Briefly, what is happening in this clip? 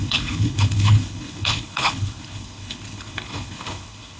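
Wooden and metal spoons stirring and tossing fried rice in a metal wok.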